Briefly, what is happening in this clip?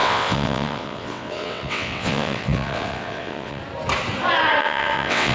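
Badminton rackets striking shuttlecocks in doubles rallies, sharp hits scattered irregularly with thuds of players' footsteps, under the chatter of players' voices in a reverberant indoor hall.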